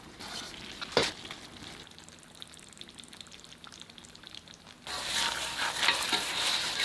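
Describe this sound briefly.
Eggplant and ground pork frying in a wok and stirred with a wooden spatula.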